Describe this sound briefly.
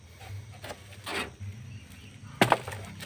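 Celurit sickle blade chopping into thick, dry, old bamboo.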